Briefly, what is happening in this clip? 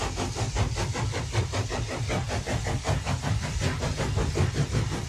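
Railway train running, with a rapid, even beat and a deep rumble under it.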